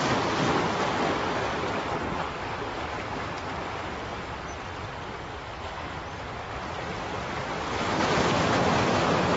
大屯溪, New Taipei City, Taiwan - In the river and the waves interchange
Sound of the waves, Stream, In the river and the waves interchange
Zoom H2n MS+XY